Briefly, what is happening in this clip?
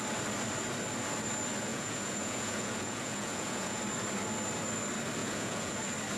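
Fast ferry's engines running at speed on board, a steady loud drone mixed with rushing wind and water noise.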